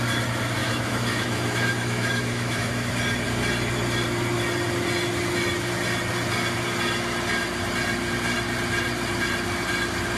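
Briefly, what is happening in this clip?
Mezger stone lathe turning a baluster while its rotating cutting wheel grinds the profile: a steady mechanical hum with high whining tones over a continuous grinding hiss.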